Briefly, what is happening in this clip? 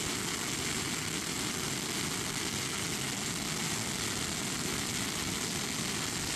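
Unicorn Fireworks 'Melting Point' ground fountains burning together in a row, giving a steady, loud rushing hiss of spraying sparks.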